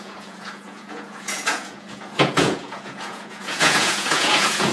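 Ice water and ice cubes splashing and clattering in a tiled shower stall in several noisy bursts, the longest starting a little under four seconds in, as a soaked man shakes off the dumped ice bucket's contents.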